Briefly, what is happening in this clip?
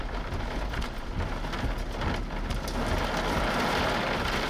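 Rain pattering steadily on a vehicle's windshield and roof, heard from inside the cab, over a low rumble.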